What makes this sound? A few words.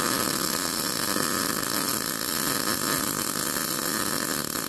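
MIG welder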